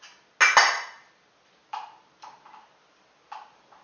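A loud, sharp clack about half a second in, then several light clinks of a metal spoon against a small container as baking powder is scooped and measured.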